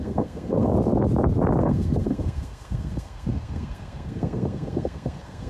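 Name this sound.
wind noise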